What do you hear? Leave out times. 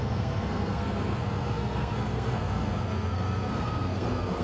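Norfolk Southern SD60E and SD70M-2 diesel locomotives creeping past, their EMD 710 engines running with a steady low hum.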